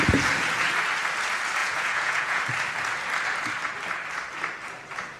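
Audience applauding, a steady clapping that dies away over the last couple of seconds.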